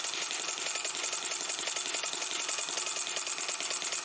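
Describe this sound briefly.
M17-B micro model engine, a single-cylinder spark-ignition engine with brass flywheels, running fast with a rapid, even firing rattle.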